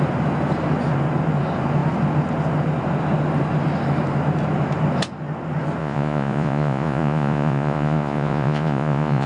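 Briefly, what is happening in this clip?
Steady drone of an airliner cabin in cruise at about 36,000 feet: airflow and jet-engine rumble with a low hum.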